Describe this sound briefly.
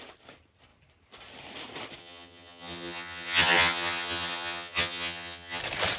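Baking paper and aluminium foil crinkling and rustling as they are folded and pressed around a large whole fish. A few light rustles come first.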